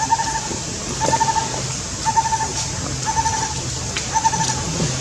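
A short trilled animal call repeated evenly about once a second, over a low steady hum.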